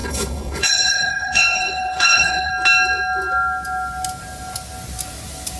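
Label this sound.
locomotive bell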